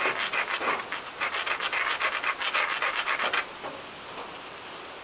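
Flint edge being abraded with quick back-and-forth scraping strokes, grinding down the edge to build a striking platform so the percussion blow will bite instead of glancing off. The scraping stops about three and a half seconds in.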